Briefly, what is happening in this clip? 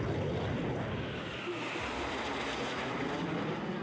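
BAE Hawk jets' turbofan engines, a loud steady roar as the formation flies low overhead.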